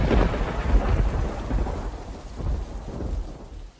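Thunder with rain: a loud low rumble that swells several times and slowly fades over a hiss of rain, then cuts off suddenly at the end.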